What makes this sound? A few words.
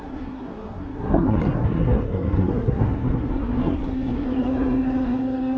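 trolling motor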